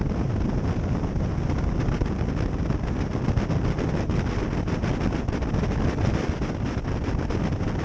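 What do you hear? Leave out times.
Wind rushing over the microphone of a moving electric motorcycle: a steady, loud buffeting with a low rumble.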